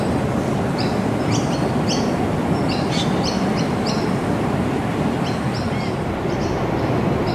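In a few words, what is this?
bird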